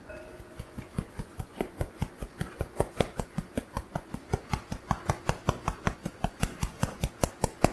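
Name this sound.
sieve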